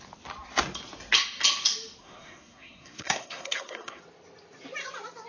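Objects handled on a tabletop: a few sharp knocks and clicks, with plastic rustling as a clear plastic pack of combs is picked up. A faint voice speaks in the second half.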